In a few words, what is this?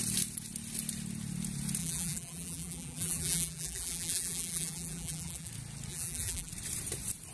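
engine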